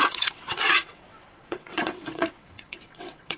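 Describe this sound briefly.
Cups, plates and wooden utensils being set down on a slatted wooden camping table.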